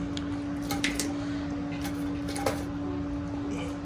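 An Asian water monitor's jaws working a whole fish it is trying to swallow, making a few faint scattered clicks, over a steady hum.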